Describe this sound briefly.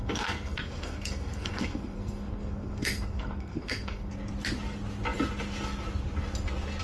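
Wire cutters snipping and pulling insulated wires off a small electrical switch: scattered sharp clicks and small metallic clinks.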